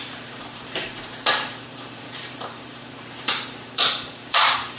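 A few sharp light clicks and taps, spaced irregularly, as kitchen items are handled on a countertop; the loudest comes near the end.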